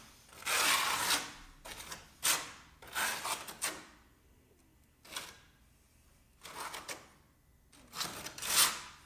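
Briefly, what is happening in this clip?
A metal mud knife scraping as it spreads furnace cement and fireplace mortar over a cracked firebox floor, working it into the cracks.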